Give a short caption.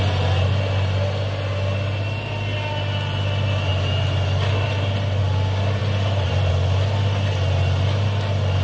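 Diesel engine of a three-wheeled sugarcane grab loader running steadily at an even pitch while it works its boom.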